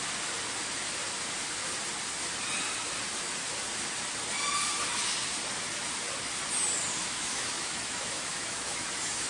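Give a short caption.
ZYKM IV 900x2000 printing machine line running in production: a steady, even mechanical noise with a few short faint squeaks.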